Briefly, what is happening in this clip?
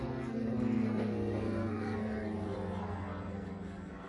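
Gusty wind rumbling on the microphone.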